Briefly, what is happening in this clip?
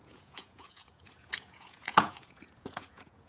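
A person chewing food during a mukbang.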